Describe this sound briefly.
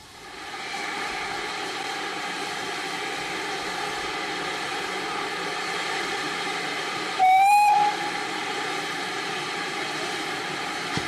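Steam locomotive.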